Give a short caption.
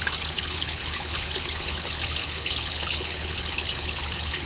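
A garden pond fountain: a stream of water from a spout pouring and splashing steadily into the pond.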